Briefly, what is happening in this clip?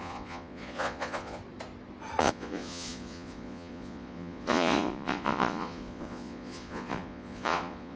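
Bamboo knife tray with several knives in it being handled, giving a string of short wooden knocks and knife clatters as it is lifted and set down on a window ledge.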